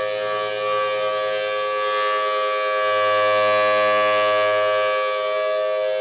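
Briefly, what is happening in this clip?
Federal Signal Thunderbolt 1003 mechanical civil-defense siren sounding a steady alert tone as its horn rotates. The tone holds one pitch and swells louder each time the horn swings round to face the listener.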